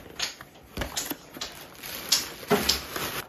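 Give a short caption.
Clear plastic grocery bags and plastic food wrappers crinkling and rustling as items are handled and pulled out.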